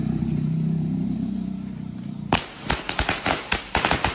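A firecracker on a paved street going off in a rapid series of sharp cracks starting about two and a half seconds in, after a steady low hum.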